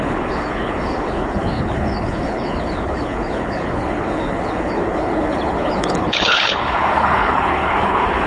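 Steady distant airfield rumble with small birds chirping high above it. About two-thirds of the way in, a sudden loud burst of noise lasts under half a second. After it the background rumble is brighter and hissier.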